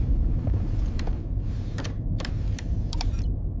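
Spacecraft cabin ambience: a steady low rumble with sharp mechanical clicks scattered through it, several coming in quick pairs.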